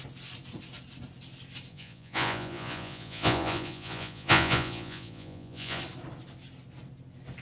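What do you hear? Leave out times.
Muffled kitchen clatter.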